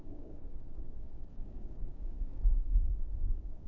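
Wind buffeting the camera's microphone outdoors: a low rumble that swells about two and a half seconds in.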